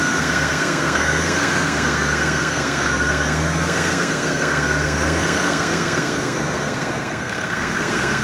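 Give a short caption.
Land Rover Defender TD5's five-cylinder turbodiesel engine working off-road, its revs rising and falling under load.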